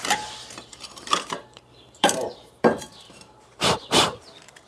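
Plates and cutlery clattering as dishes are gathered and handled: a series of sharp clinks and knocks, about seven, one ringing briefly just after the start.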